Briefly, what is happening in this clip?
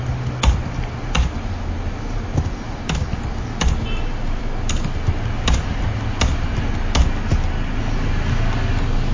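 Computer keyboard typing.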